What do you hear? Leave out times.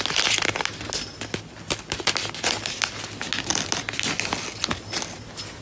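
Light crinkling of packaging being handled.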